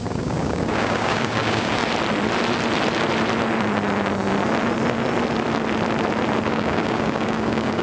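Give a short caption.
3DR Solo quadcopter's four electric motors and propellers humming steadily in flight, heard from the GoPro on the drone itself, over a constant rush of air.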